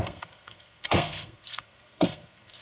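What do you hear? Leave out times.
Cauliflower being grated on a flat stainless-steel hand grater into a bowl.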